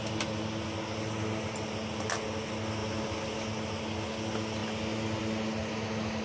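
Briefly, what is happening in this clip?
A steady, even-pitched machine hum throughout, with a few short, sharp metallic clicks and taps from hand tools working on a disassembled scooter engine.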